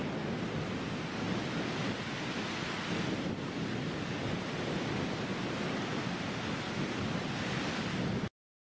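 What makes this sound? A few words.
wind and waves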